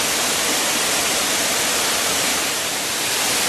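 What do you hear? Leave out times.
Waterfall pouring into a rock plunge pool.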